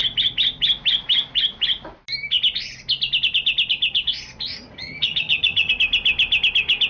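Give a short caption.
White-rumped shama (murai batu) singing: long runs of fast, even trills with brief breaks.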